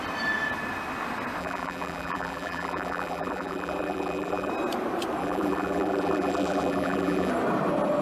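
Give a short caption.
Bordeaux tram, a low-floor Alstom Citadis, running on its rails toward the camera and passing close by, with thin high squealing tones from the wheels on the curved track.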